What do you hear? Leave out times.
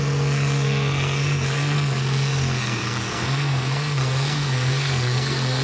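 Modified farm pulling tractor engines running at full throttle under heavy load while pulling the weight sled.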